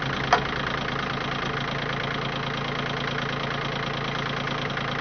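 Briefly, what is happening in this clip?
Compact tractor engine idling steadily.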